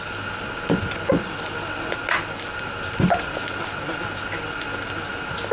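Young red squirrel eating soft, mushy food: faint wet squishing and smacking clicks that come singly every second or so.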